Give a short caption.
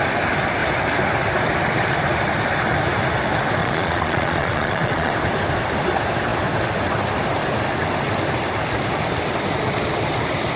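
River water flowing: a steady rushing hiss.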